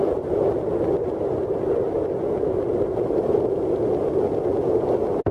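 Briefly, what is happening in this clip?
Steady rushing road and wind noise of a car driving at highway speed, heard from inside the car.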